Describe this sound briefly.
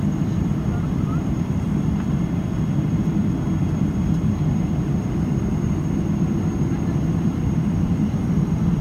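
Steady cabin noise of a Boeing 777-300ER in flight, heard from a window seat beside the wing: the deep, even drone of its GE90 engines and the rush of airflow, with a faint high whine held steady over it.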